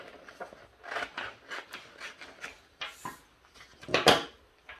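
Scissors snipping through a folded sheet of paper in a quick series of short cuts, then paper rustling, with a louder rustle about four seconds in as the cut-off strip and scissors are put aside.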